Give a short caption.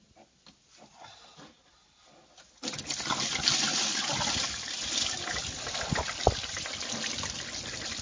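A few faint clicks as the hose is worked loose.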